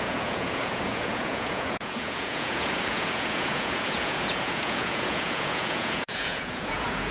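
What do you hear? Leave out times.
A steady, even rushing hiss with no distinct events, briefly dropping out a few times.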